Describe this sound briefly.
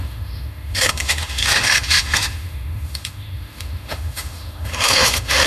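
A foot in a rubber slide sandal scraping loose dry dirt and grit across the ground to fill in a small hole.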